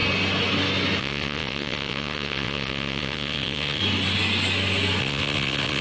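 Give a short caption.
Diesel engines of a JCB tracked excavator and the tipper truck it is loading, running with a steady low hum while the excavator works its hydraulics.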